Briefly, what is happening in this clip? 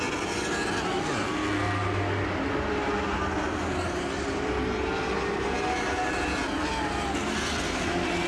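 A pack of Lightning sprint cars, mini sprint cars with motorcycle engines, racing on a dirt oval. The engines run loud and steady, their pitch rising and falling in long sweeps as the cars work the turns and straights.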